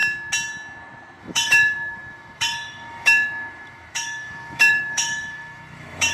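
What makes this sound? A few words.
level crossing bell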